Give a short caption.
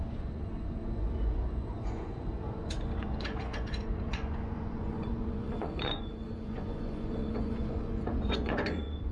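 Truck engine idling with a steady low rumble and hum, with scattered sharp metal clinks.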